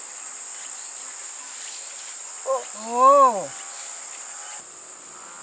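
Steady high-pitched chirring of insects, with a brief rising-and-falling call from a person's voice about three seconds in.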